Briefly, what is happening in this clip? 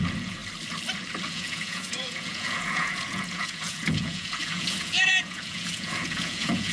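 Outrigger canoe crew paddling hard: paddle blades splashing into the water and water rushing along the hull.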